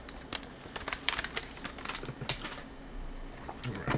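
Irregular clicks, taps and light crinkles of snack packaging and the snack box being handled, thickest about one and a half seconds in.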